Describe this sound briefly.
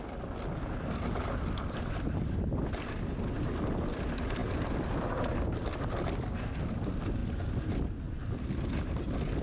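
Wind buffeting the camera microphone during a fast mountain-bike ride down a dirt trail, with steady tyre and trail noise and many short knocks and rattles from the bike over rough, rocky ground.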